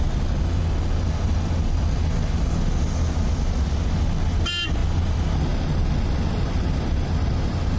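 Steady low rumble of a vehicle's engine and road noise heard from inside the cab while driving on a highway, with one short horn toot about halfway through.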